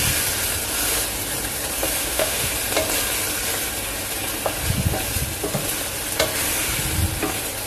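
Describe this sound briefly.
Beef and vegetables sizzling in a hot wok while a wooden spatula stirs and tosses them, with scraping and scattered light knocks of the spatula against the pan.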